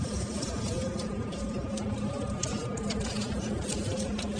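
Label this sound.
aluminium foil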